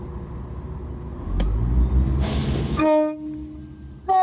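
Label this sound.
train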